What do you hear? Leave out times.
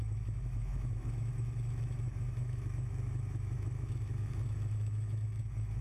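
Big Bear Choppers motorcycle engine running loud and steady at road speed.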